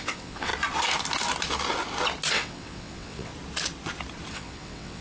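Paper and thin cardboard being handled: a folded paper insert and sticker sheet are pulled out of a small cardboard box, with rustling and crisp clicks that end in a sharp snap about two and a half seconds in, then a few light taps.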